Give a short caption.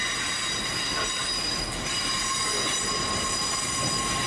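Train wheels squealing as a train moves slowly through the platform.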